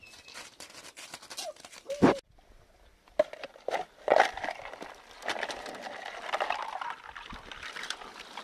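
A short animal cry, then a plastic scoop cracking the thin ice on a water barrel: sharp cracks of breaking ice, followed by water sloshing and ice shards crunching as the scoop dips water out.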